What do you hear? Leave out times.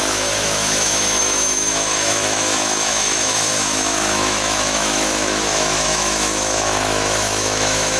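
Twin turboprop engines of a DHC-6 Twin Otter running steadily at idle while the aircraft stands on the ground, a low propeller drone under a constant high turbine whine.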